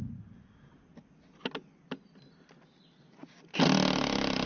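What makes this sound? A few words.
impact wrench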